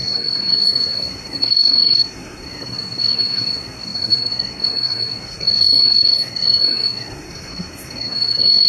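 Crickets trilling steadily on one high note, swelling much louder four times for about half a second to a second each.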